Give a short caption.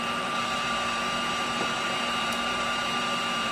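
VT1100 electric heat gun running steadily: an even blower hiss with a fixed whine.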